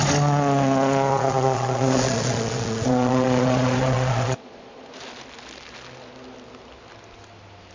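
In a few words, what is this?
rally car engine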